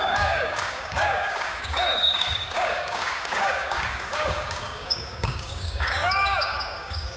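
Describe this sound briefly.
Volleyball rally in a sports hall: sneakers squeak on the wooden court, the ball is struck with sharp slaps and players call out.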